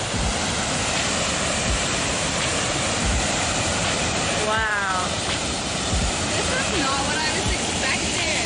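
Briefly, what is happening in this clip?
Waterfall pouring over rocks into a pool below, a steady rush of white water.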